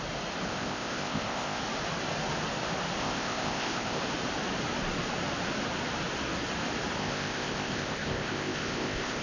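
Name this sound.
waterfall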